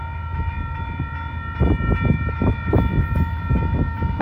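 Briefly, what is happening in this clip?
Approaching freight locomotive's multi-chime air horn sounding steadily.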